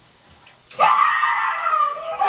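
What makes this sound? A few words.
scream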